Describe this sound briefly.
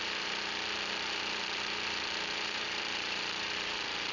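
Lego brick model of an inline-seven engine running steadily, its plastic crankshaft and pistons working with a continuous mechanical clatter and hum.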